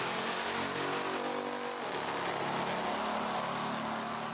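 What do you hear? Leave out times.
Two big-block V8 muscle cars at full throttle in a drag race.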